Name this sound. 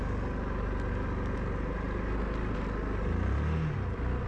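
ATV engine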